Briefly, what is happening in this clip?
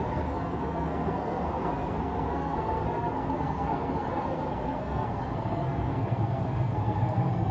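Singapore MRT C151 train running, heard on board: a steady rumble of wheels and traction equipment with a faint held tone.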